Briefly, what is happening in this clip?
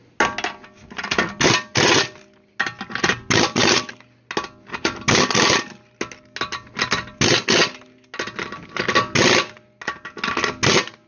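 Impact wrench running in about a dozen short bursts, hammering the wheel's lug bolts tight as the wheel is refitted. The bursts stop after about three quarters of the time, leaving quieter scattered knocks and clanks.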